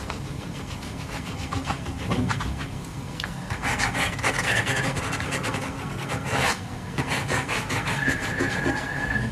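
Graphite pencil scratching on paper in short sketching strokes, with a quick run of strokes in the middle.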